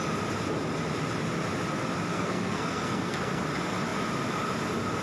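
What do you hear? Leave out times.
Steady, loud machinery din of a steel plant's continuous casting bay: a dense mechanical rumble with one constant high tone running through it.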